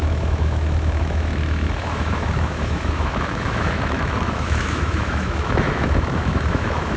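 Motorbike engine running steadily on the move, a constant low hum under road and wind noise.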